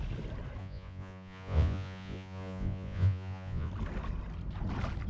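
River water sloshing and splashing around a swimmer in a buoyancy aid, close to the water, with a few sharper splashes standing out.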